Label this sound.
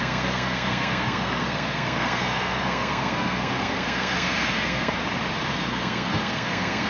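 helicopter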